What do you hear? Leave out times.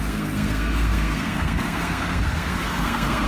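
600cc motorcycle engine riding up and passing, inside a concrete garage corridor.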